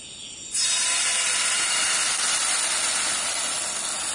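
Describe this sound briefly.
Wheat dosa batter sizzling on a hot oiled pan.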